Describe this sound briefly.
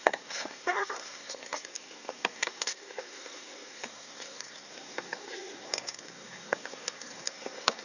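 Plastic and metal parts clicking and rattling as a plastic handle is fitted onto an angle-grinder chainsaw attachment.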